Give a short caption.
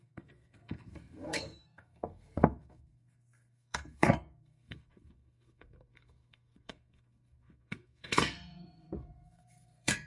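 Black metal rack cable-management finger ducts being taken apart by hand: the front covers are pried off and the parts set down, giving a string of sharp clicks and metallic clinks.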